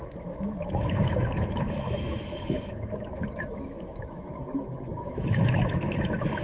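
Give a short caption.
Scuba diver breathing through a regulator underwater: a short hiss on each inhale.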